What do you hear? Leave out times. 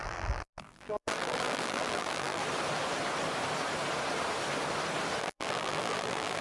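Small mountain waterfall splashing down over rocks in a steady rush of water.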